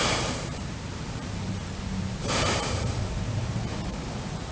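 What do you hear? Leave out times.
A man breathing audibly while holding a deep yoga bind.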